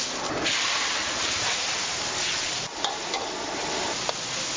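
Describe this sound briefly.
Morning glory sizzling in a very hot wok over a high gas flame as it is stir-fried, a steady dense hiss with a few sharp clanks of the metal spatula against the wok.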